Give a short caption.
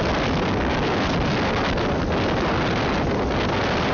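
Loud wind buffeting the microphone over the steady running noise of a small aluminium pontoon boat under way on choppy water.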